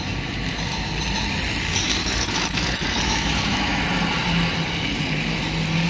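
Toy train running past on its plastic track: a rapid clatter of wheels over the rail joints, thickest about one and a half to three seconds in, over the whir of its small electric motor, which settles to a steady low hum as the train moves on.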